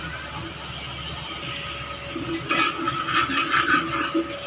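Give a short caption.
A steel spoon stirring and scraping freshly added ground spices into an onion-tomato masala frying in oil in a pressure cooker, with a sizzle underneath.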